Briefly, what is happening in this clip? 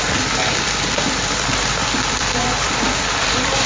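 Food frying in an oiled pan: a steady sizzle of hot oil.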